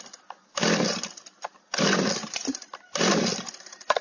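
GoodLuck GL4500C 45 cc two-stroke chainsaw being cranked on its pull-cord starter, three pulls about a second apart, the engine not catching. This is a first cold start without a primer bulb, when fuel is slow to reach the carburettor.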